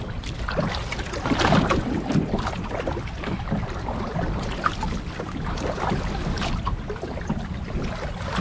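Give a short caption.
Water sloshing and slapping against the hull of a small boat on rough sea, with wind buffeting the microphone and a steady low rumble underneath. The splashes come irregularly.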